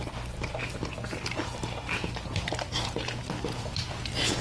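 Cane Corso in labour licking, wet smacking and clicking mouth sounds in short irregular bursts.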